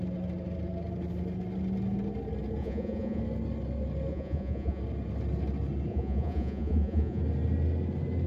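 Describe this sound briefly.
Orion VII diesel-electric hybrid transit bus under way, heard on board: the engine runs under a traction-motor whine that rises in pitch as the bus picks up speed.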